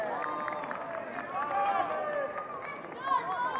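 Several voices shouting and calling out over one another as a goal goes in during a football match, with a louder shout about three seconds in.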